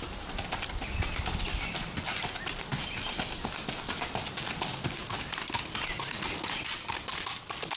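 Hooves of a ridden Norwegian Fjord stallion striking a gravel lane in a quick run of clip-clop strikes, growing louder about halfway through as the horse comes close.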